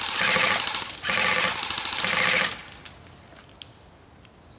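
Tripod-mounted airsoft gun firing full-auto in two long bursts of rapid rattling with a brief break between them, stopping about three seconds in.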